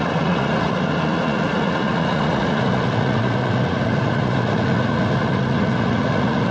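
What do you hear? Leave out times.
Caterpillar 3406 inline-six diesel of a 1997 Ford tandem-axle dump truck running steadily while the truck is parked and the dump box is hydraulically raised.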